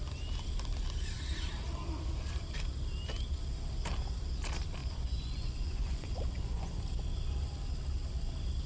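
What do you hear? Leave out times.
Outdoor ambience: an uneven low rumble of wind on the microphone under a steady high-pitched insect drone. Short rising bird chirps and a few sharp clicks break in here and there.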